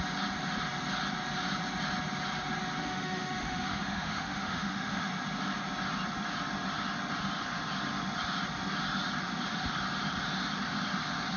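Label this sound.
shop vac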